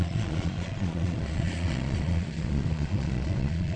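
Double-stack intermodal freight train rolling past steadily, a continuous low rumble of wheels on rail, heard from inside a car.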